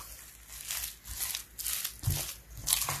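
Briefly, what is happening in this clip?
Kitchen prep sounds: light rustling and crinkling with scattered knocks and clacks of utensils.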